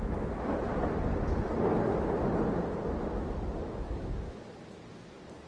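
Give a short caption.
Rolling thunder.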